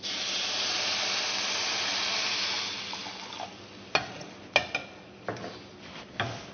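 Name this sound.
pouring water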